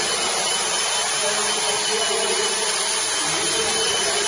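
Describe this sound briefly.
Electric motor machine running steadily, a rushing noise with a thin high whine.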